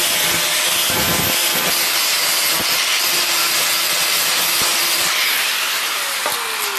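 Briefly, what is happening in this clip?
Angle grinder with an abrasive disc grinding the edge of a forged bearing-steel knife blade: a steady, harsh metal-on-abrasive grinding noise over the motor's whine.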